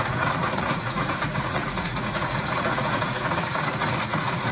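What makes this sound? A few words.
vehicle engine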